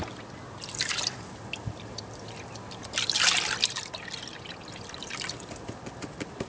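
Water sloshing and pouring off a plastic gold pan as it is dipped and tilted in a tub of muddy water while a gravel sample is panned down. Two louder pours, about half a second in and around the middle, then dripping near the end.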